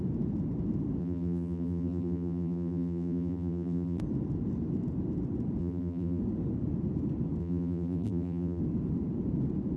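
Steady cabin noise of a Ryanair jet airliner in cruise: a constant low rush of engines and airflow heard from inside the passenger cabin.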